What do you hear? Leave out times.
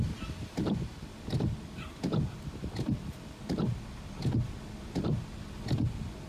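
Car windshield wipers sweeping back and forth, a regular low thump at each stroke.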